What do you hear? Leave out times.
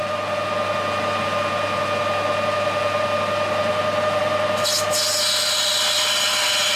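Metal lathe running with a carbide tool cutting a bronze workpiece: a steady machine hum with a constant tone and the continuous hiss of the cut.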